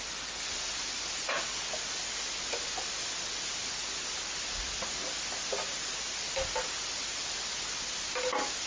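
Metal spoon clicking and scraping against the rim and side of a saucepan while a thick milk and China grass mixture is poured into a glass dish. A few scattered clicks, more frequent near the end, with a heavier knock about eight and a half seconds in.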